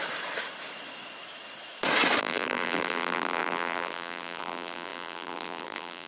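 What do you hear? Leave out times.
A 9-shot, 2.5-inch consumer firework cake (Neon Rings) firing single shells. Each shell gives a sharp pop as it lifts from its tube.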